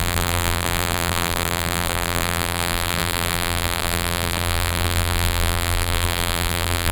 Zhonghe St., Shulin Dist., New Taipei City - Beside streams
Beside streams, Traffic Sound, Traveling by train
Sony PCM D50+ Soundman OKM II